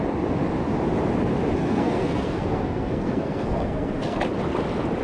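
Surf breaking on a sandy beach, a steady wash of waves, with wind buffeting the microphone.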